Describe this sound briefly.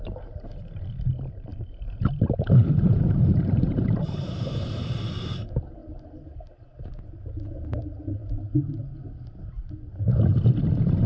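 Scuba diver breathing through a regulator underwater.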